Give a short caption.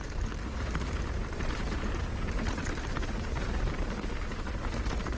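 Mountain bike rolling fast down a rocky dirt singletrack: steady rumble of wind buffeting the microphone over tyre noise on dirt and loose rock, with frequent small knocks and rattles from the bike over rough ground.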